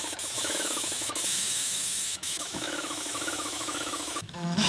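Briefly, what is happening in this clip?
Paint sprayer hissing in long passes, broken by a few brief stops.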